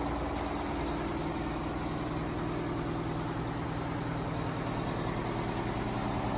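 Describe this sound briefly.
Detroit Diesel 8V-92 two-stroke V8 diesel of an Oshkosh M1070 truck tractor idling steadily.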